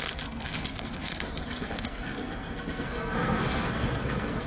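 Steady low engine and road rumble of a moving coach bus, heard from inside the cabin, getting slightly louder about three seconds in. A few brief crinkles come from the paper snack box and plastic-wrapped pastry being handled, the clearest just after the start and about one and a half seconds in.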